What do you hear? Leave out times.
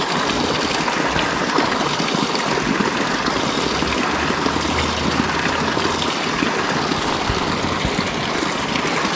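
Steady rushing and trickling of a mountain stream flowing over rocks.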